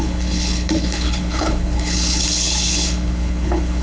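A small cardboard box and its paper leaflets being handled and slid on a tabletop: a few light knocks, and a rustling slide in the middle.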